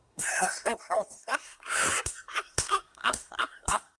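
A man laughing hard into a phone held close, in a string of breathy bursts about three a second. It starts about half a second in and cuts off sharply at the end.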